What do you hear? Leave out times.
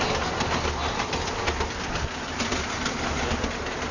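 Miniature ride-on train running along its small rail track.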